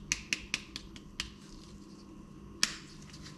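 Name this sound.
whisk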